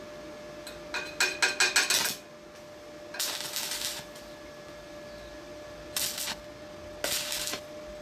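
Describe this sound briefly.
Stick-welding arc from a Flameweld MTA1650 multiprocess welder.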